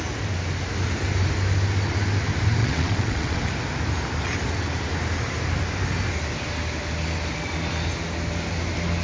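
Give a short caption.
Steady city road traffic: a continuous low rumble of car and bus engines and tyres from the surrounding streets.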